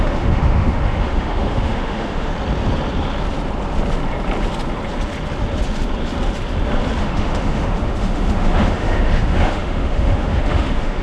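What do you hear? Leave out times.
Road noise of a bicycle riding over brick paving.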